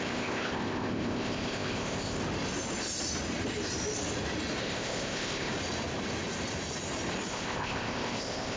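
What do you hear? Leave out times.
Norfolk Southern mixed freight train's cars rolling past close by: a steady rumble and clatter of steel wheels on the rails. High-pitched wheel squeal comes and goes over it.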